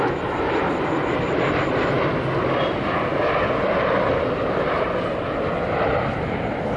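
Sukhoi Superjet 100 airliner's twin turbofan engines (PowerJet SaM146) running at approach power as the jet descends on final approach, heard as a steady jet noise.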